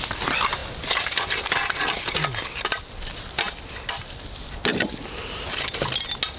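Dug-up scrap metal being knocked to shake off caked dirt: irregular sharp knocks and metallic clinks over gritty scraping and crumbling soil.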